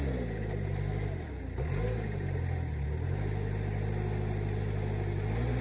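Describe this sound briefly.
Manitou forklift engine running, its revs dropping and climbing back several times as it drives up and manoeuvres. It grows louder as it comes alongside.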